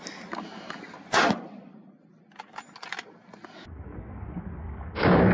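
Two gunshots at a running wild boar. The first is a sharp crack about one and a half seconds in. The second is a heavier, longer blast near the end, over a low rumble that starts partway through.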